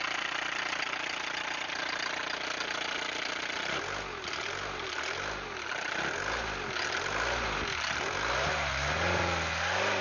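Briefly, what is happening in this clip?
Mercedes 190 D's 2.0-litre four-cylinder diesel engine running, heard from the open engine bay. It idles steadily.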